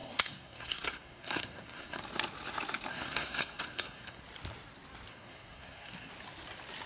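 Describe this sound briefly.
Dry sticks and twigs handled and broken by hand.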